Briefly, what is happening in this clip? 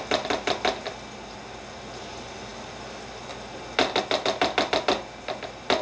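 Metal fork crushing boiled sweet potato in a plastic tub.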